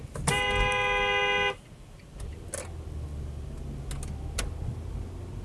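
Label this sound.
car horn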